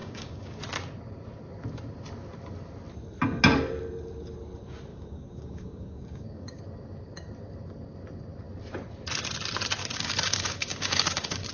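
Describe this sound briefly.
A run of cooking sounds around a stainless steel frying pan: liquid and bits of food going in, several knocks and clinks of metal, one sharp clink with a short ring.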